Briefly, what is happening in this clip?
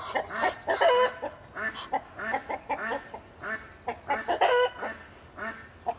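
Chickens calling in a rapid run of short clucks.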